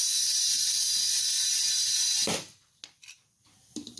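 Compressed air hissing steadily into an underinflated lawn tractor tire through an air chuck on the valve stem for about two and a half seconds, ending in a sharp click as the air stops. A few faint clicks follow near the end.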